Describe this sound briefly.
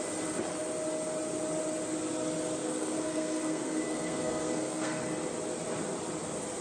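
AKM1325C CNC router running.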